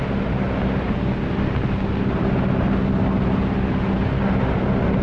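Propeller airliner's engines droning steadily in flight: a constant low hum of several tones with a hiss over it.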